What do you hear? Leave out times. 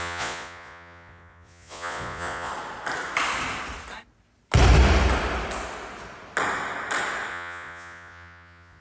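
Table tennis rally: the celluloid-type plastic ball clicking sharply off the rubber paddles and bouncing on the table, strike after strike, with a few heavier thuds mixed in and short lulls between points.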